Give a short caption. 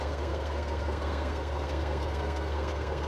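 Diesel-hauled passenger train moving through a station, with a steady low engine drone throughout.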